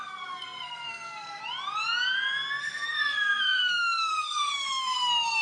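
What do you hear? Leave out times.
Wailing sirens of an ambulance and a fire engine responding to a call, two sirens overlapping.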